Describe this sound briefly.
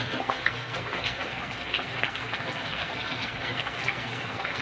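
Chicken curry gravy bubbling and sizzling in a kadai on a gas flame as it cooks down to thicken, with a few louder pops and spatters.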